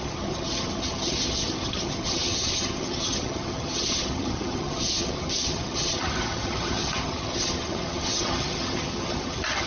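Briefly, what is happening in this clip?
A broad ink brush swishing in short strokes across rice paper.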